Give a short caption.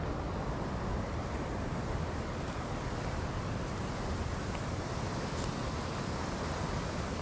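A mountain stream rushing steadily.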